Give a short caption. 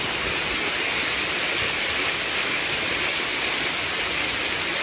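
Waterfall water rushing steadily, an unbroken hiss of falling water.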